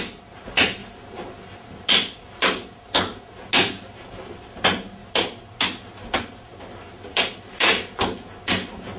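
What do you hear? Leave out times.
Bare hands slapping against hands and forearms in a repeated blocking drill.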